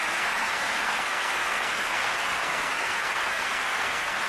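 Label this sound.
audience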